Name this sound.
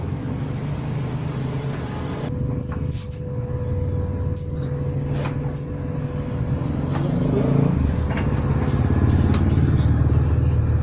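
road traffic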